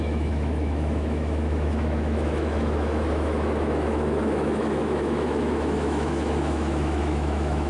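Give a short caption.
Intercity passenger train rolling past at low speed, a steady low rumble and hum.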